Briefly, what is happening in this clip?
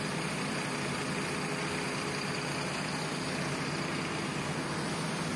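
City bus diesel engine idling steadily.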